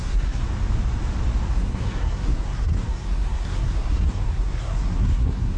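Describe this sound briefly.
Wind buffeting the microphone as a car drives along, giving an unsteady low rumble with road noise underneath.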